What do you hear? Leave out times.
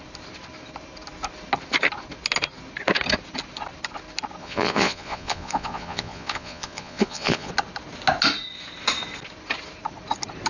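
Irregular clicks, knocks and metallic clinks of hands handling a driveshaft U-joint yoke and its steel snap rings in a bench vise.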